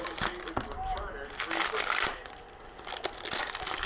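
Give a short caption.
Foil wrappers of 2018 Panini Prizm football card packs being torn open and crinkled by hand, one pack after another.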